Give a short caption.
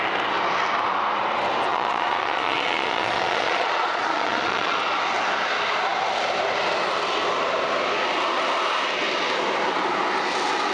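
A USMC AV-8B Harrier II's Pegasus turbofan, steady and loud, as the jet flies slowly toward the listener.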